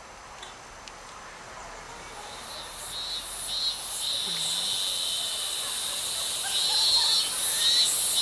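A high-pitched chirping insect trill, in short pulses from about three seconds in, an unbroken stretch in the middle, then pulses again near the end.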